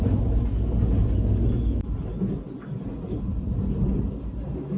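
Steady low rumble of a KTX train running at speed, heard in the vestibule between carriages; it eases and drops in loudness about two seconds in.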